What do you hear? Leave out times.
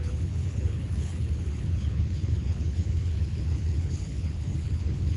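Double-stack intermodal container freight train rolling past, a steady low rumble of wheels on rail.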